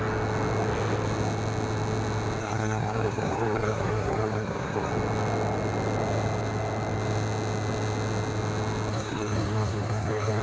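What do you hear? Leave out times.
Skywalker 1900 RC plane's electric motor and propeller running steadily in flight, with air noise over the on-board camera.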